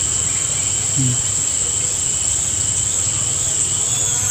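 Steady, high-pitched insect chorus trilling without a break.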